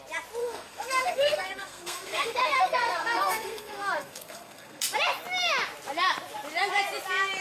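Children's voices chattering and calling out, several high voices overlapping, rising and falling in pitch.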